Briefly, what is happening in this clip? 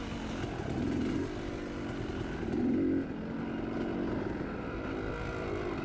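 Two-stroke Yamaha YZ dirt bike engine revving hard and dropping back over and over.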